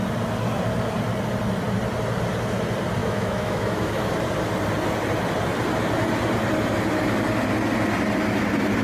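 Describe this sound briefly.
Heavy-haul truck's engine running with a steady low drone as it slowly moves a super load on a many-axle trailer.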